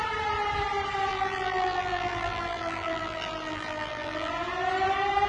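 Outdoor tornado warning siren wailing. Its steady tone slowly sinks in pitch for about four seconds, then rises back up, sounding a tornado warning.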